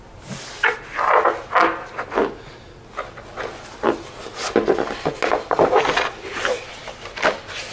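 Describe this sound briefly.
A large photo print on heavy paper stock being handled and turned around: stiff paper rustling and crinkling in irregular bursts, with a few sharp taps.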